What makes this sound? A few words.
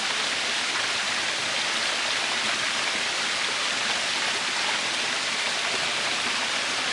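running water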